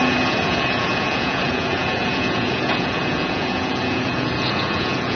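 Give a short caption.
Large multi-cylinder diesel engine running, a loud, dense, steady mechanical din with a few constant whining tones in it; it slowly grows quieter.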